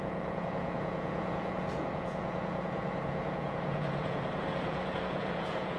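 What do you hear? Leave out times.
Steady drone of a ship's diesel engine running at low, even speed, a low hum with a few constant tones.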